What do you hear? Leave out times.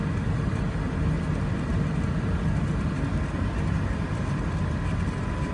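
Steady low rumble of an Airbus A380's Rolls-Royce Trent 900 engines at taxi thrust, heard inside the cabin over the wing as the airliner taxis.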